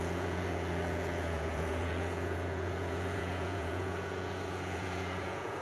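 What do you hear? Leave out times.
Kubota DC70 tracked combine harvester converted to a rotary tiller, its diesel engine running steadily under load as the tiller blades churn the mud of a flooded rice paddy.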